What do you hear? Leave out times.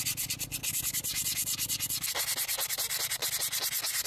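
Power tool sanding metal.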